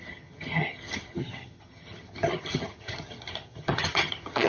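Scissors cutting into packing tape and cardboard on a shipping box: a few short, scraping cuts, the loudest near the end.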